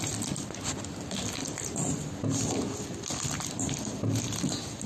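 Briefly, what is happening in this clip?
A bare hand squeezing and mashing ripe Mysore bananas in a stainless steel bowl.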